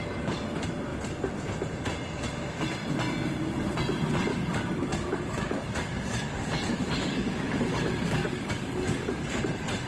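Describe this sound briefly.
Passenger coaches of a departing train rolling past at low speed, their wheels clicking over rail joints.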